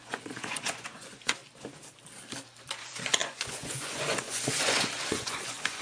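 A taped cardboard shipping box being torn open by hand: a run of short sharp rips and knocks, then denser cardboard rustling through the second half as the flaps are pulled open.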